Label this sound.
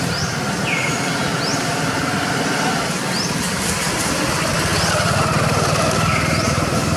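engine hum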